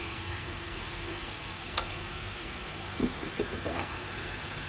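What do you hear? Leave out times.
Steady hiss of a running shower.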